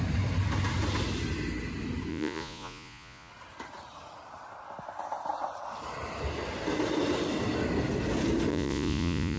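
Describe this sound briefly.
Double-stack intermodal freight train's well cars rolling past at close range: steel wheels clattering over rail joints.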